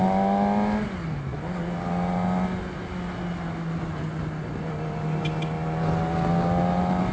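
Yamaha R6 inline-four with an Akrapovic exhaust running at steady part throttle on the move. The engine note dips briefly about a second in, then holds steady and rises slowly near the end.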